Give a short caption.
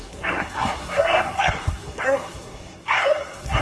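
A pack of beagles baying as they run a rabbit on its scent, many voices overlapping.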